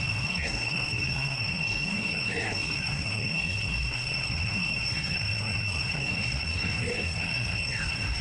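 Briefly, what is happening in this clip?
Steady outdoor background: a constant high-pitched whine over a low rumble, with faint scattered chirps.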